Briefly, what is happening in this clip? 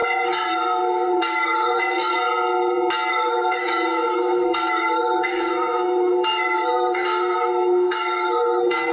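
Church bells ringing steadily.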